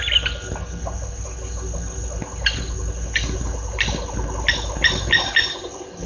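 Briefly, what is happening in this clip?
African bush ambience: a steady high insect drone.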